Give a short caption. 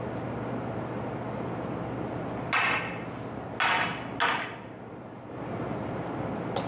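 Wooden half staffs clacking together in sparring.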